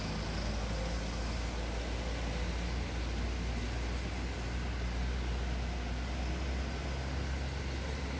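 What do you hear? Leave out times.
Heavy truck engines running with a steady low rumble over a broad hiss of rushing floodwater and rain.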